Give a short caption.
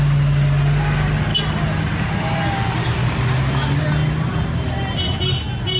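Street traffic heard from a moving vehicle: a steady low engine hum with road noise.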